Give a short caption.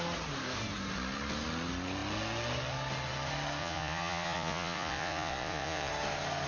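Off-road trial vehicle's engine revving hard.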